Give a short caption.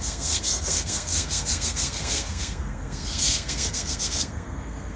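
Soft pastel stick scratching across paper in quick back-and-forth shading strokes.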